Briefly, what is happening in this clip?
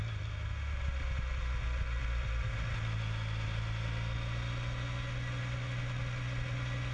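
Yamaha Tracer 900's inline three-cylinder engine pulling away and accelerating through the gears.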